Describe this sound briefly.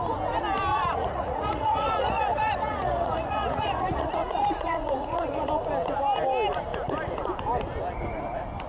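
Young players' voices shouting and calling over one another across a football pitch, high-pitched and with no clear words.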